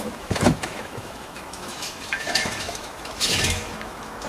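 Metallic clinks and knocks as a propane cylinder's valve and regulator fitting are handled at the base of a gas grill, with a short rustling burst about three and a half seconds in.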